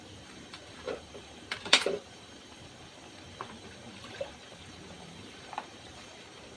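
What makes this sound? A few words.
water pouring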